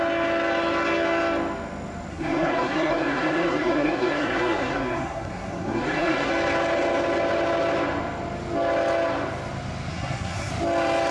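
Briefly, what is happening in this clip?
CSX freight locomotive's air horn sounding a chord in several blasts for a grade crossing.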